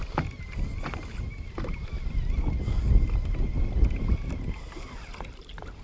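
Small waves lapping and slapping against the hull of a small fishing boat, with wind rumbling on the microphone and a few light knocks. A faint, steady high whine runs underneath and fades out about four and a half seconds in.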